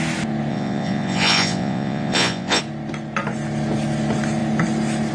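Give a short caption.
A spoon knocking and scraping against a stainless steel skillet while melted butter and garlic are stirred.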